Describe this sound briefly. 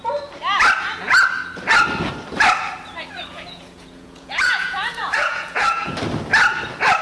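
A dog barking loudly in repeated clusters of short, sharp barks while it runs an agility sequence.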